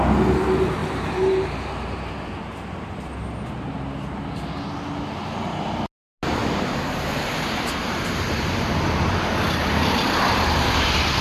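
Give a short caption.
Cars passing on a road.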